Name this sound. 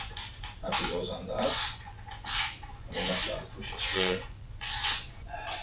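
hand tool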